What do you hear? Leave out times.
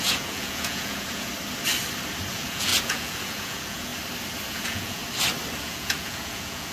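An engine runs steadily under a noisy hum.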